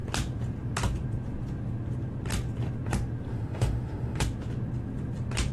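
Topps Stadium Club Chrome trading cards being flipped one by one off a stack, a short light click or snap each time, about seven at uneven spacing, over faint room noise.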